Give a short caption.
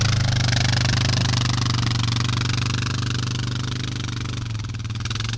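Quad bike engines: one idling steadily close by while another climbs a rocky track, its engine and hiss growing fainter as it pulls away.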